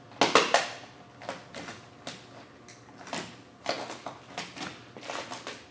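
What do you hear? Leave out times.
Sheet of vinyl wrap film crinkling and crackling in irregular, uneven sounds as it is lifted, stretched and pressed down by hand onto a car hood, with two short squeaks.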